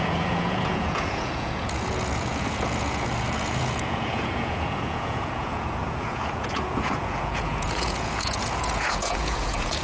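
Clicks and knocks of hand work on a car headlight's mounting bracket as its screws are set and driven back in with a screwdriver. The clicks are scattered through the second half, the loudest pair about nine and a half seconds in, over a steady background rush.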